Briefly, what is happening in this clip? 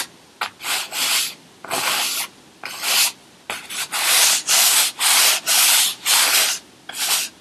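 Paintbrush strokes scrubbing across a stretched canvas.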